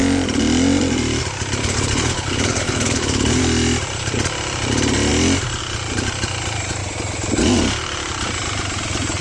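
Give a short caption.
Enduro dirt bike engines revving up and down in repeated bursts while being worked up a steep slope.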